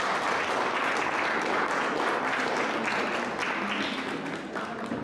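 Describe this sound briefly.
Audience applauding.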